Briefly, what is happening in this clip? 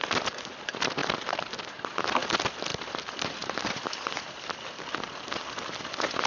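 Mountain bike descending through long, dry grass: a dense, continuous crackle of grass swishing against the tyres and frame, with many sharp rattles and knocks from the bike over rough ground.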